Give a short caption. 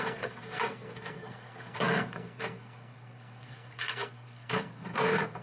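Scattered knocks, scrapes and rustles as dirty filter pads are pulled from a plastic hang-on-back aquarium filter and handled, over a steady low hum.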